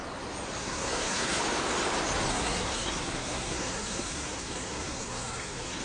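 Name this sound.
whoosh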